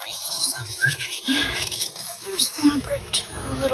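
Paper and fabric rustling and crinkling as journal pages are folded back and a piece of cotton fabric is pulled out and unfolded, with faint murmured speech.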